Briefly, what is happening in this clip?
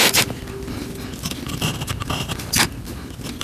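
Short, sharp scraping and clicking of hand tools working hard-wax filler into a dent in wood flooring.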